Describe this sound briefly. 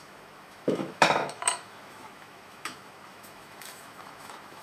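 Small hammer tapping a pin into a hole drilled through a wooden Japanese plane block (kanna dai).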